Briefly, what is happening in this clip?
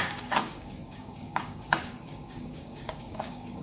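Metal spoon scraping and clinking against the glazed clay base of a tagine while a wet spice paste is stirred.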